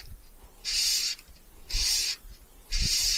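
Fly line being stripped in by hand on a retrieve: a short hiss of line through the rod guides and fingers with each pull, about one a second. A few light handling bumps come between the pulls.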